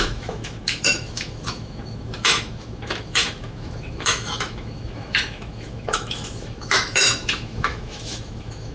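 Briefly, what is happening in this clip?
Forks and spoons clinking and scraping on ceramic plates and a bowl while eating, in irregular separate clinks.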